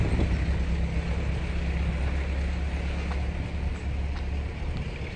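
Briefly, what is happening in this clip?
Diesel engines of light trucks running close by: a low, steady drone that fades gradually as a truck pulls away.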